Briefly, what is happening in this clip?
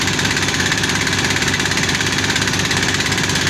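Engine of a portable borehole drilling rig running steadily under load while drilling a water well.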